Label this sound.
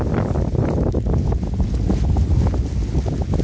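wind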